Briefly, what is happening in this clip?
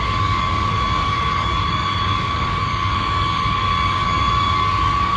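B-52H bomber's TF33 turbofan jet engines running steadily at low power, a constant whine over a steady rush of noise.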